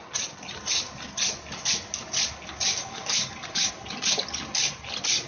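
Trigger spray bottle squirting bursts of water mist, about two squirts a second.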